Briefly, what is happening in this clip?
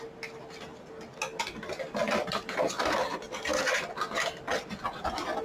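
Stiff clear plastic blister packaging and a cardboard box being handled and set aside.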